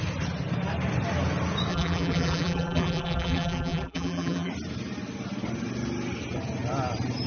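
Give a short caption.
Motor scooter engines running as they ride past close by through a flooded street, with voices chattering in the background.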